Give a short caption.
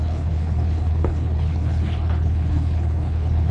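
Steady low hum, with a few faint soft ticks.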